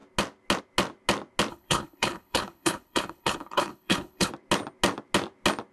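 Small hammer tapping a Williams fiber-optic front sight sideways into the dovetail slot of a Ruger 10/22 barrel: quick, even taps, about three a second. The dovetail fit is tight, so it takes many blows to drive the sight home.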